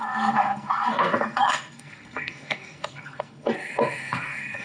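A metal utensil clinking and scraping against a glass baking dish as buns are cut and lifted out. About three and a half seconds in come three sharp clinks in quick succession, each ringing briefly.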